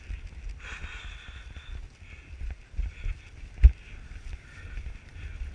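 Wind buffeting the microphone of a camera carried on a horse moving fast over heath, with the irregular thud of hooves and one sharp knock about two-thirds of the way through.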